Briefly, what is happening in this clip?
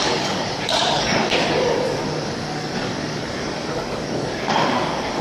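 Weightlifting competition hall ambience: indistinct voices over a steady background, broken by scattered sharp thuds and knocks.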